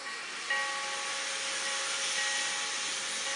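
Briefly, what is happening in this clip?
Sierra Railway No. 3 steam locomotive standing with steam up: a steady hiss of escaping steam under a steady hum-like tone.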